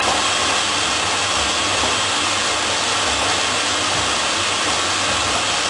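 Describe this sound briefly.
Water rushing into a Candy GO4 1274 LH GrandO Plus washing machine through its inlet valve during the wash.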